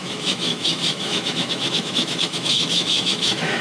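Small paintbrush stroking finish onto a painted wooden carving: faint, quick, scratchy brush strokes, several a second.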